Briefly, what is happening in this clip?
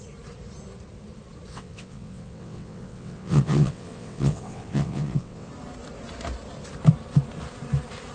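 Honeybees buzzing in and around an opened Layens hive, with scattered clicks and knocks of a steel hive tool and hands on the wooden top bars.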